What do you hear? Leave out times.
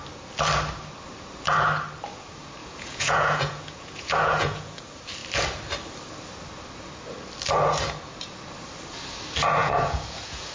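A large chef's knife chopping green chili peppers and green onion on a wooden cutting board.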